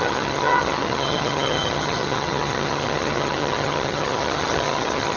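Fast mountain river rapids rushing steadily over boulders, with a short vehicle horn toot about half a second in.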